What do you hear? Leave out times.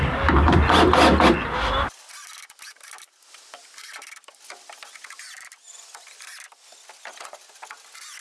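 Cordless drill running in bursts as it drives screws into wooden soffit boards.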